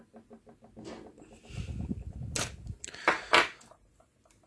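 Handling noise from the parts of an opened airsoft electric gun gearbox: a low rumble about two seconds in, then a few sharp clicks and clatters of the metal parts, loudest about three and a half seconds in. A rapid, evenly pulsing creak runs through the first second and a half and comes back near the end.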